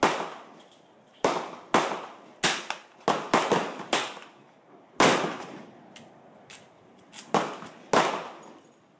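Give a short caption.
Rifle and handgun shots on a shooting range firing line.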